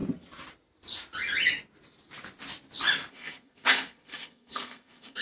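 Cockatiels chirping: short, high calls coming irregularly, about two a second, some sliding in pitch.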